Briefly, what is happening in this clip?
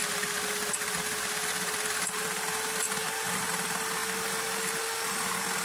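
Scattered light taps and clicks as eggs are cracked into a glass bowl.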